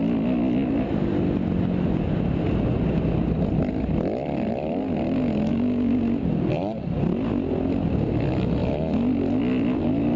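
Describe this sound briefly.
Motocross bike engine recorded on board at the rider's helmet, revving hard and falling back over and over as it accelerates, shifts and slows around a dirt track.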